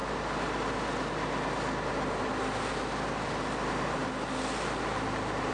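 Small fishing boat's engine running steadily underway: a low, even drone under a constant hiss of wind and water.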